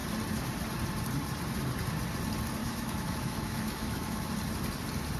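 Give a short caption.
Steady splashing hiss of the diving well's surface sprayers, water jets pattering onto the pool.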